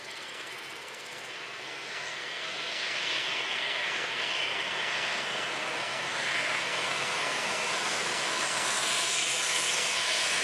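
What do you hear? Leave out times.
MLW diesel-electric locomotives, ALCO 251 engines, hauling a freight train past.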